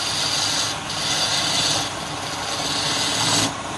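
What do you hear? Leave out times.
Wood lathe running with a hand-held chisel scraping into the spinning wood: a steady motor hum under the rasp of the cut.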